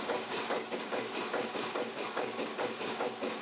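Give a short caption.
Kromhout 2H3 two-cylinder marine diesel engine running at a steady speed, heard up close as an even, rapid knocking beat.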